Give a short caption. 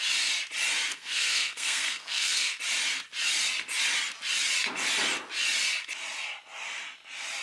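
Aqua Marina hand pump worked up and down to inflate an inflatable kayak.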